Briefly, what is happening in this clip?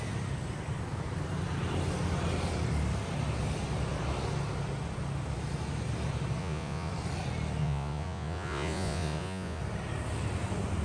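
Road traffic noise.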